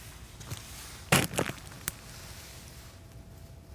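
Two loud sharp knocks about a third of a second apart, then a lighter click, over quiet room noise.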